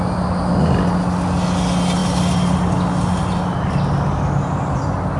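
A steady low engine hum, like a vehicle idling, with faint high bird calls in the middle.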